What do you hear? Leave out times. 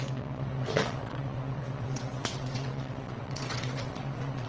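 Foil trading-card pack wrappers crinkling and rustling in irregular crackles as they are handled and peeled open.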